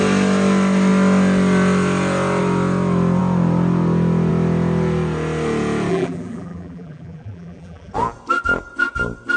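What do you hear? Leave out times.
Square-body Chevrolet pickup's engine at full throttle pulling a weight-transfer sled down a dirt pull track.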